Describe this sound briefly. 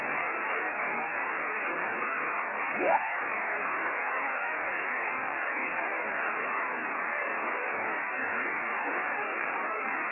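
Icom IC-9700 transceiver receiving on upper sideband with no station in the passband: a steady, even hiss of receiver static.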